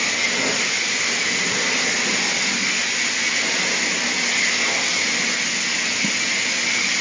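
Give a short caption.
Steady hiss with a faint high whine, unchanging throughout.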